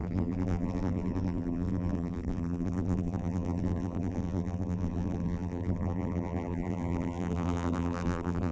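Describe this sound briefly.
Steady engine hum and road noise of a moving vehicle in traffic, with wind noise over the microphone.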